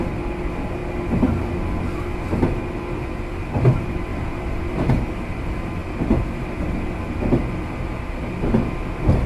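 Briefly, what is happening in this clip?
JR West 105-series electric train with MT55A traction motors running at a steady speed between stations. It gives a constant rumble with an unchanging motor and gear hum, and frequent knocks as the wheels cross rail joints.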